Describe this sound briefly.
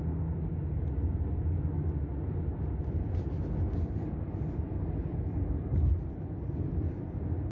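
Car at highway speed heard from inside the cabin: a steady low rumble of road and engine noise.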